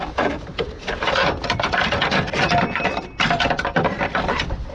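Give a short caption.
Hand-tool and parts-handling noise in a car engine bay: irregular clicks, knocks and scraping as the accessory-belt tensioner pulley is loosened and a small cover is worked free.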